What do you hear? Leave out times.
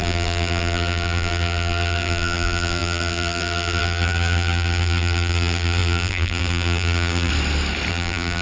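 Go-kart engine running at speed, its pitch rising and falling as the kart accelerates and eases off through the corners.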